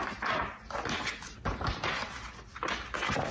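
Paper rustling and handling noise from a picture book having its page turned: a few short scrapes and a soft bump.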